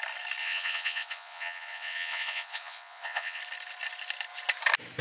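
A hand screwdriver driving a screw through a 3D-printed plastic anvil into a workbench: scraping and creaking with many small clicks as the screw turns. It cuts off suddenly about five seconds in.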